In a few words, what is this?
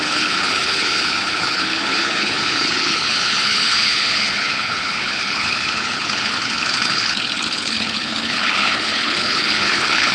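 motorcycles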